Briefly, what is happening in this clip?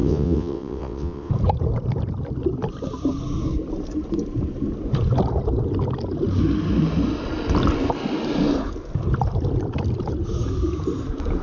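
Underwater sound of a scuba diver breathing through a regulator.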